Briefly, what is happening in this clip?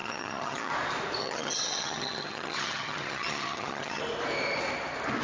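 Table tennis hall sounds: scattered short high pings and clicks from balls and shoes on the sports floor, with faint voices.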